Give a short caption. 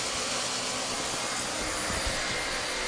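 Dyson Animal upright vacuum cleaner running steadily.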